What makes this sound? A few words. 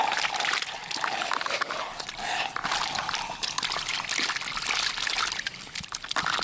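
pouring water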